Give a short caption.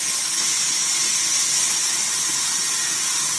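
Vertical band saw mill running and ripping a timber plank lengthwise, a steady high hiss of the blade cutting through the wood.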